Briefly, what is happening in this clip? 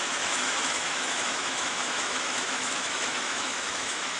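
Steady rain falling on trees and rooftops, a constant hiss with scattered faint drip ticks, as water runs off the roof edge.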